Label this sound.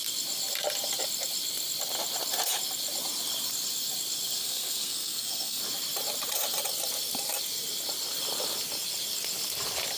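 sizzling food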